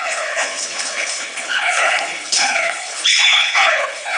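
Seven-week-old pug puppies yipping during play, a string of short high calls that each drop in pitch. The loudest comes about three seconds in.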